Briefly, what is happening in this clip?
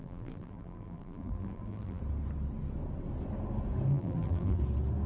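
Bus interior noise while under way.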